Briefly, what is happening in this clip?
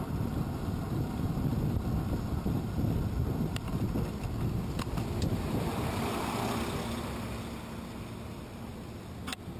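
Low rumble of wind buffeting and road vibration on a handlebar-mounted GoPro Hero 2 as a bicycle rides through city traffic, mixed with nearby vehicle engines.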